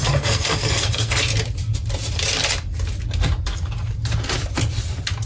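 Paper banknotes rustling in the hands and crinkling against a clear plastic cash envelope as the bills are slid into its pocket, in irregular short rustles.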